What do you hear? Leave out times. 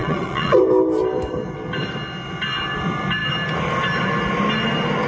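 LEGO passenger train running on plastic track.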